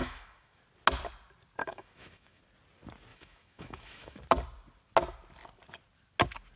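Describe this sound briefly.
An axe driving homemade white oak wedges into a long log to split it along a crack, wood striking wood.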